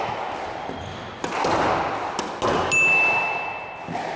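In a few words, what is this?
squash ball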